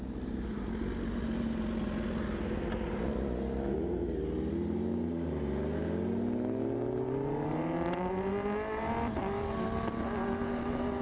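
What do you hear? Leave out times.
Kawasaki ZX-10R inline-four engine from the rider's seat.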